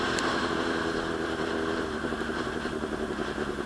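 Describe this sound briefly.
Inline-four sport motorcycle engine running steadily.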